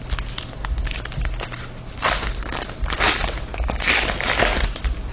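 Plastic wrapper of a hockey card pack torn open and crinkled by hand, in several short crackling bursts, the loudest a little over two seconds in and between three and five seconds in.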